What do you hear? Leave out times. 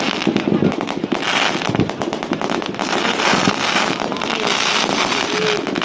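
Fireworks going off in quick succession: a dense, unbroken run of sharp bangs.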